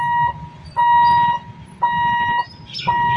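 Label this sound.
level crossing buzzer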